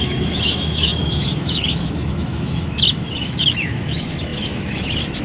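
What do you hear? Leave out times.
Caged zebra finches chirping: many short, high calls overlapping.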